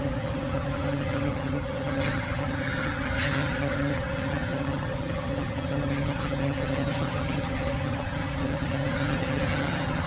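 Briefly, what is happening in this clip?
A steady low hum over a faint noise bed, with faint bird calls a few times.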